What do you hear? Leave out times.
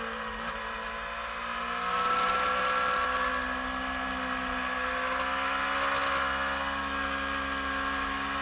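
Racing motorcycle's engine heard from an onboard camera, running hard at high revs.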